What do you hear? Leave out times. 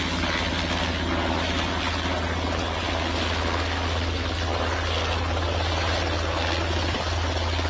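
Coastguard search-and-rescue helicopter flying low overhead: a steady rotor and turbine drone that fades away as it moves off.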